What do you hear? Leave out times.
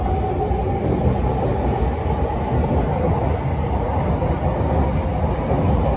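TWR 70-000 series electric train pulling out of the station. Its motors whine, rising in pitch as it gathers speed, over the rumble of its wheels on the track. The sound grows loud as the cars pass.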